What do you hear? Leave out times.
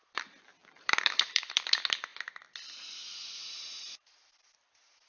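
An aerosol spray-paint can is shaken, its mixing ball rattling fast.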